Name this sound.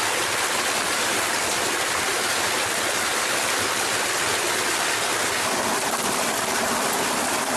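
stream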